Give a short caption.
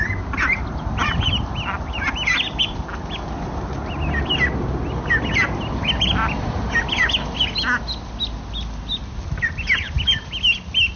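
A flock of young ducklings and chicks peeping, many short high calls overlapping one another.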